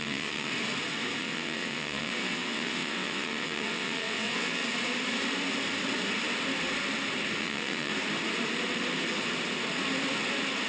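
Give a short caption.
Midget race car engine running in the pits at a steady fast idle, the revs rising and falling slightly.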